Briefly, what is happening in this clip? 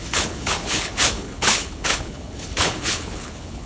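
A brush tapping the underside of a fabric portable-garage roof from inside, in quick runs of knocks with short pauses between them, knocking the snow loose so that it slides off the canvas.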